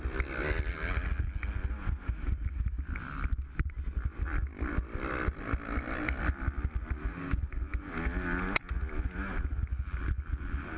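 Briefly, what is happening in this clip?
Motocross bike engine on the camera rider's own bike, revs rising and falling through the race, heard through an onboard camera's microphone with heavy wind buffeting and knocks from the rough dirt track.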